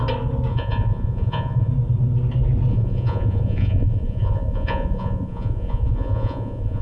metallic constructions on abandoned water tower. 4 contact microphones
27 September 2017